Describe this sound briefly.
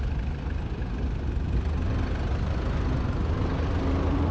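A tractor engine idling steadily, a low rumble that runs on without a break.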